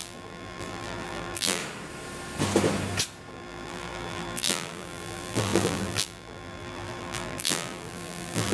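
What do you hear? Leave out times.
Automatic double wire mesh welding machine cycling.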